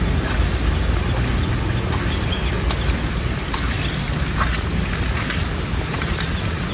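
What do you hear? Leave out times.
Footsteps on a wet path, heard as scattered irregular clicks over a steady low rumble, with a couple of short bird chirps and a faint high pulsing trill.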